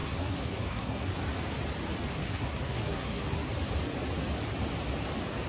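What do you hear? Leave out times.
Steady rushing of a fast mountain river, the Kibune River, as an even roar with no breaks, mixed with low wind buffeting on the phone's microphone.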